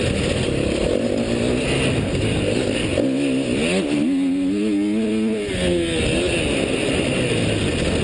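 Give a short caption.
Dirt bike engine under way on a trail, its pitch climbing and falling again and again as the throttle is opened and closed.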